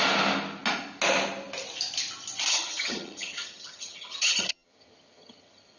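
A coconut struck several times with a heavy curved knife to crack it open over a steel pot: sharp knocks, each followed by coconut water splashing into the vessel. The sound cuts off abruptly about four and a half seconds in.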